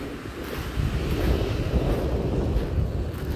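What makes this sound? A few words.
wind and surf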